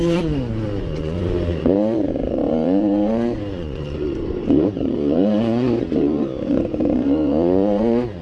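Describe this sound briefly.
Dirt bike engine revving hard under acceleration, its pitch climbing and dropping again and again as the rider shifts gears and backs off over the race course.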